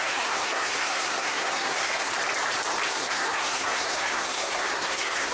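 A roomful of people applauding together: dense, steady clapping with no let-up.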